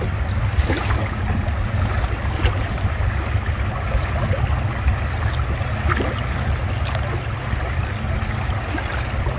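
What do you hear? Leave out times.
Water rushing and splashing past a moving boat in a strong current, over a steady low rumble, with scattered small splashes.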